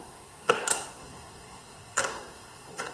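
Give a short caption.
Zigbee touch-panel light switches tapped in turn to switch a lamp on and off.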